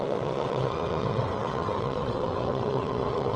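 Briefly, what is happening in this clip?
Simulated diesel truck engine sound from the sound modules of 1:14-scale RC model trucks, running steadily, over the general din of a busy hall.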